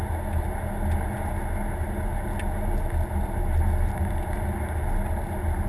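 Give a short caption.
Car driving at a steady speed heard from inside the cabin: a steady low rumble of engine and road noise.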